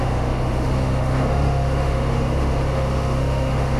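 Yamaha XT 600 E's single-cylinder four-stroke engine running steadily as the motorcycle rides along a snowy dirt track.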